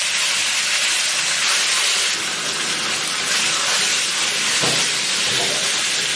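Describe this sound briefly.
Fish head and bone pieces sizzling steadily in hot oil in a wok as they sear golden over high heat.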